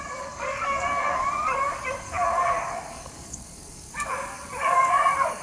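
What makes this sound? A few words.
hound pack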